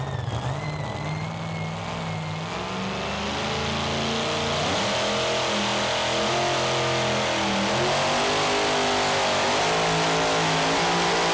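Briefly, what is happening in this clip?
Pulling engines under load.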